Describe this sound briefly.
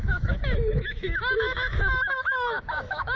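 Two boys laughing and shrieking in high, wavering cries while flung about on a slingshot thrill ride.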